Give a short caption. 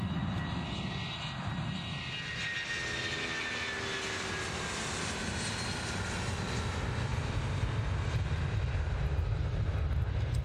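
Boeing 757-300 airliner's jet engines at takeoff thrust as it rolls down the runway, passes and climbs away: a high whine that falls in pitch as it goes by.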